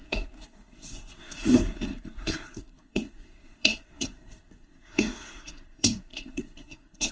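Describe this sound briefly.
Irregular small clicks, taps and rustles of fingers handling a plastic zip tie against an aluminium box tube.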